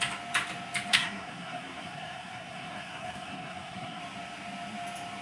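FDM 3D printer running a print quietly: a faint steady whine over a low hum from its motors and hotend fan. A few sharp clicks come in the first second or so.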